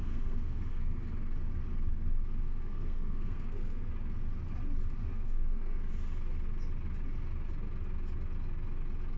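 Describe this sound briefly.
Scania OmniLink city bus's diesel engine and road noise heard from inside the cabin, a steady low rumble.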